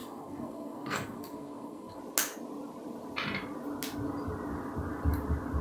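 K'nex plastic rods and connectors being snapped together by hand: a series of six or seven sharp clicks, the loudest near the start and about two seconds in. Low handling rumble of plastic pieces near the end, over a faint steady hum.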